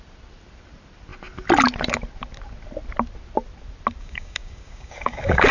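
Pond water splashing as the camera goes under the surface about one and a half seconds in, then scattered sharp clicks and bubbling heard underwater, and another burst of splashing near the end.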